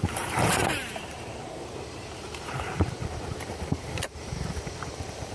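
Baitcasting reel and rod being handled: a sharp click at the start, a brief swishing rustle about half a second in, then a few scattered light clicks.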